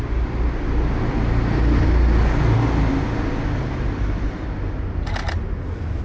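Canon 5D Mark IV DSLR shutter firing a quick run of about three clicks about five seconds in, over a steady low outdoor rumble that swells and fades around one and a half to two and a half seconds in.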